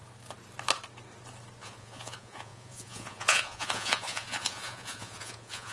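Rustling and light taps of a cardstock treat box and its ribbon being handled and its flaps opened, with a sharp rustle about half a second in and a busier cluster from about three and a half seconds in.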